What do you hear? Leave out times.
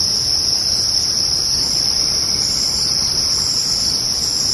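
Crickets trilling in a continuous, unbroken high-pitched chorus, with a steady low rumble beneath.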